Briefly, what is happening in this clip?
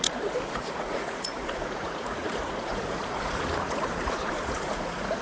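Steady rush of flowing river water.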